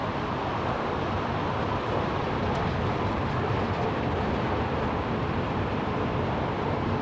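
Metro station escalator running, a steady mechanical rumble and hum.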